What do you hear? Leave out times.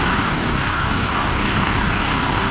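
Ashok Leyland diesel engine of a Preet 987 combine harvester running steadily, with no change in speed.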